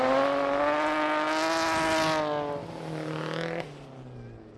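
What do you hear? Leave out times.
Four-wheel-drive folkrace car's engine at full throttle, getting louder as it comes close past on a dirt track, its pitch climbing slowly as it accelerates.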